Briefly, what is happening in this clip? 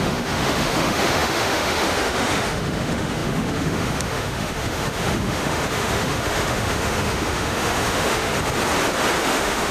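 Steady wind buffeting the microphone over a constant rush of water.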